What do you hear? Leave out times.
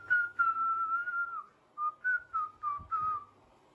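A person whistling a short tune: a few quick notes, one long held note.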